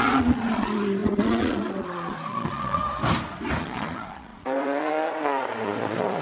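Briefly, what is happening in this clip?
A supercar engine at high revs, its pitch falling as it slows, with tyre squeal and sharp cracks.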